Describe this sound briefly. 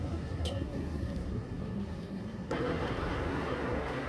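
Low rumble of a city transit vehicle heard from inside as it rides, its drone sliding down in pitch as it slows.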